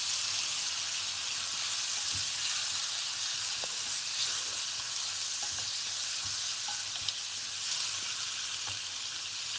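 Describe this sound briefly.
Raw mutton pieces hitting hot oil in a metal karahi.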